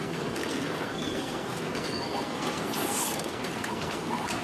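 Inside a moving tour bus: a steady road rumble with small rattles and clicks, and a short hiss about three seconds in.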